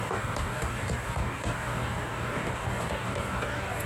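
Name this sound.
cat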